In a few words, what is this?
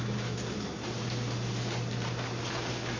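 room hum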